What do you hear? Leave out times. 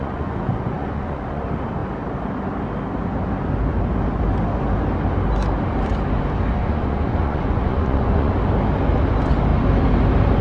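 Freight train of pressure-gas tank wagons hauled by a diesel shunting locomotive rolling past, its rumble growing steadily louder as the wagons draw close.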